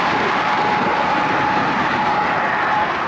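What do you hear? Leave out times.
Steady rushing of wind on the microphone and road traffic passing while riding a road bike in a gusty crosswind.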